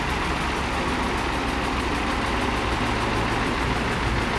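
Diesel engine of a T-150 wheeled tractor with a front loader, running steadily.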